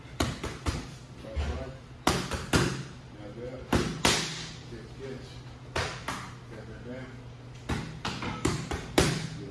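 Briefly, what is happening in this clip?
Boxing gloves landing on focus mitts.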